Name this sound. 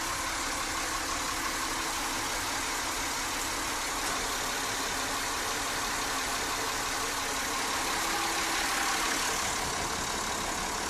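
diesel engine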